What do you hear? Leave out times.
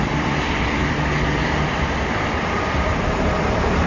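Steady traffic noise from buses and trucks on a toll road.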